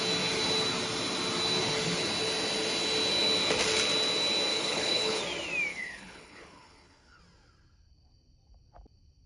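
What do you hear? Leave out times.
BISSELL CleanView Compact upright vacuum switched on.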